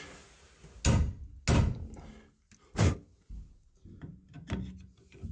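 Three sharp taps on the end of a ground-flat 1-inch chisel seated in the slot of a Moen 1423 balancing spool, meant to loosen the spool where mineral deposits have seized it in the brass valve body. The first two come about half a second apart and the third a little over a second later, each ringing briefly.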